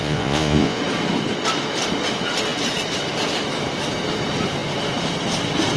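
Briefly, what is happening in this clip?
Container flat wagons of a freight train rolling past.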